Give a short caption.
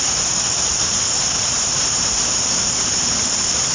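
Steady high-pitched chorus of insects.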